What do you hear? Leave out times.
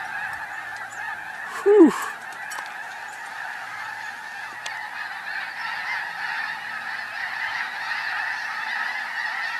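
A large flock of snow geese calling in flight: a dense, continuous chorus of many overlapping honks.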